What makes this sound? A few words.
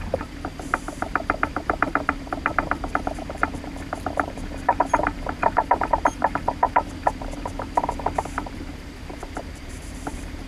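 trawl net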